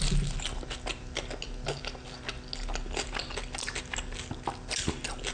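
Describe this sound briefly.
Close-miked biting and chewing of a slice of veggie pizza, with crunchy bites coming at irregular intervals.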